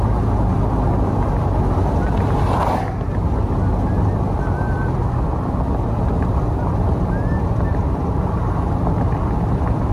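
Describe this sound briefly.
Car engine heard from inside the cabin, pulling away from a stop and accelerating.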